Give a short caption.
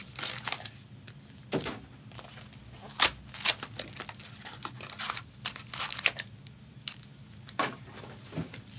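Plastic shrink wrap and foil trading-card packs crinkling and rustling as a booster box is unwrapped and its packs handled, with irregular sharp crackles throughout.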